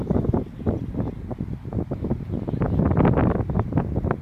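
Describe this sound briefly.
Wind buffeting a phone's microphone in gusts, a loud low rumble that swells and drops.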